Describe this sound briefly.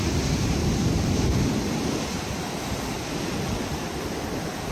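Ocean surf washing in.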